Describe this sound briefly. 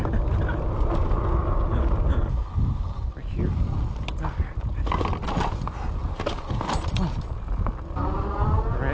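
Fat-tire electric bike ridden over a dirt trail: a steady low rumble of wind on the chest-mounted microphone and tyres on dirt, with frequent clicks and rattles from the bike as it goes over bumps.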